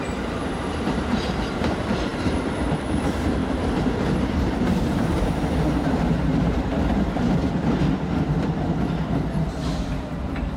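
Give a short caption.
An R46 subway train passes close by.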